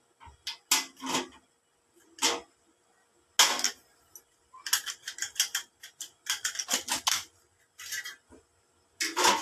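Scattered metallic clicks and clatters of tools and parts being handled, then a quick cluster of metal knocks near the end as a cast-iron burner grate is set onto the stove's sheet-metal top.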